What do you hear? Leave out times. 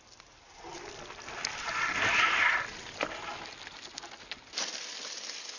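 Bicycle tyres rolling over a gravelly, leaf-covered dirt track, with small crunches and rattles from the loaded bike, in several short cuts.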